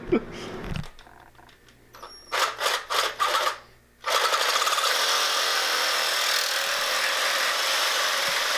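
Ryobi cordless reciprocating saw cutting through PVC pipe: a few short knocks and bursts first, then from about halfway the saw runs steadily through the cut.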